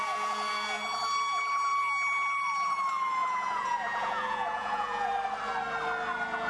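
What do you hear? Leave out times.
Several fire-engine sirens wailing at once as the trucks pass, their pitches sliding up and down over one another.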